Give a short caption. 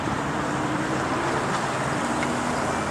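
Steady outdoor rush of wind on the microphone mixed with road traffic passing along the highway, with a faint engine hum underneath.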